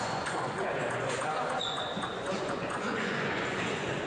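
Table tennis rally: the plastic ball ticks sharply off the bats and pings on the tabletop about every half second, then the exchange stops about two seconds in. Voices in the hall follow.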